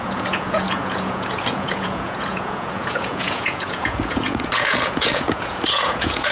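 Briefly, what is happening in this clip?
Puppies playing: scattered clicks and scratches.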